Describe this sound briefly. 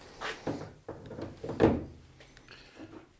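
Irregular metal clanks and knocks from hand tools and the steel spare tire mount as it is unbolted and worked loose from a 1988 Ford Bronco's cargo area, some strikes ringing briefly.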